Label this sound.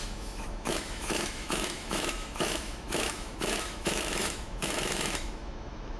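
impact wrench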